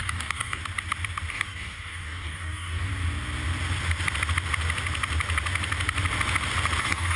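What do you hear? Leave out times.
An engine running steadily.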